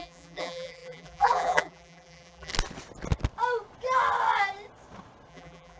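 Children's voices in short shouts and calls, with a few sharp knocks and a dull thump about three seconds in.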